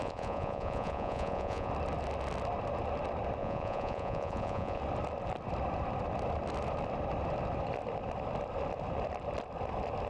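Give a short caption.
Steady rushing wind noise on the microphone together with road rolling noise during a fast downhill descent, with frequent small crackles and clicks and no engine note.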